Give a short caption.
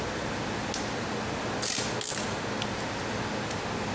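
Paper sheet being handled.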